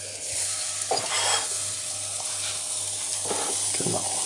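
Thin pancake batter sizzling in a hot frying pan, a steady frying hiss, with a few light knocks of utensils.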